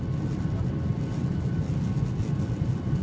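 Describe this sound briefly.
Steady roar of a jet airliner's engines and rushing air heard inside the passenger cabin while climbing out after takeoff. A deep, even rumble carries a few faint steady engine tones above it.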